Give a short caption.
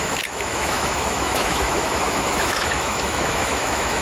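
Steady rush of a flowing river, with a few scattered sharp clicks.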